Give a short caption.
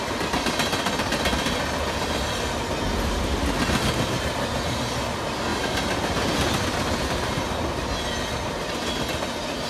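A long string of railroad tank cars rolling past close by: a steady rumble of steel wheels on rail, with repeated clicking and knocking as the wheels pass over the rail joints.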